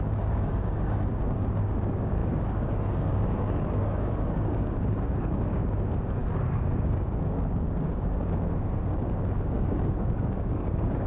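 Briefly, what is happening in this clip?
Steady low rumble of a motorcycle under way: the engine running at cruising speed mixed with wind buffeting the microphone.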